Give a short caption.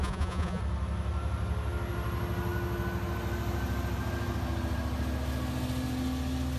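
Long Island Rail Road diesel locomotives (DE30AC/DM30AC, EMD 12-710 engines) running under load as a train of bi-level coaches departs and passes.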